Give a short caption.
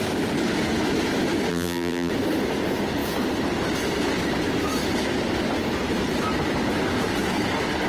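Freight train of loaded tank cars rolling past close by: a steady, loud rumble of steel wheels on rail with clickety-clack over the rail joints.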